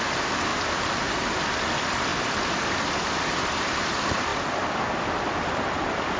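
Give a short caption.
Shallow, fast stream water rushing steadily over a rocky riffle, a constant hiss-like wash.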